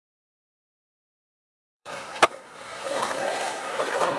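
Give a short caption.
Skateboard wheels rolling on smooth concrete.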